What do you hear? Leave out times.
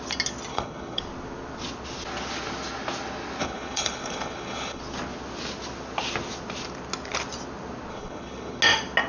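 Metal tongs clinking and tapping on a ceramic plate as slices of French toast are laid on it: scattered light clinks.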